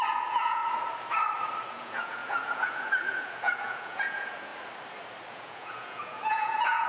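A small dog barking in runs of high-pitched yips, falling quiet for about two seconds near the end, then barking again.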